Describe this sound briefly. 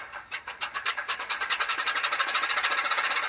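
Graham Farish N gauge Class 25 model's DCC sound decoder (SWD multi-start sound file) playing a diesel engine sound through the model's small speaker.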